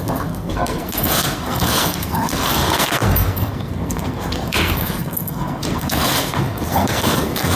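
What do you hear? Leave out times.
Labrador and Dobermann puppy playing with a rope toy: scuffling and rustling in a padded dog bed, and claws clicking on a wooden floor, in uneven bursts.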